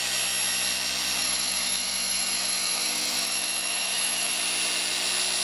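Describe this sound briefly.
Rupes LHR21 long-throw random-orbital polisher running at a steady speed with an orange foam cutting pad on car paint: an even whir with a thin high whine over it.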